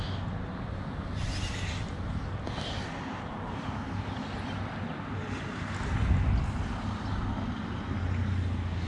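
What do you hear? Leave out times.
Road traffic.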